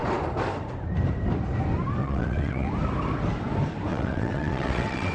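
Expedition Everest roller coaster train running along its track: a heavy rumble with high wheel squeals that rise and fall, and a steady high whine near the end.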